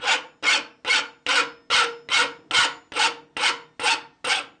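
Hand file rasping over the ends of steel straps clamped in a bench vise, in even back-and-forth strokes about two and a half a second, filing the pinned strap ends even.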